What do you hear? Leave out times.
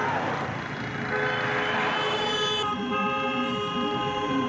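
Many car horns sounding together in long, held, overlapping blasts from a line of cars.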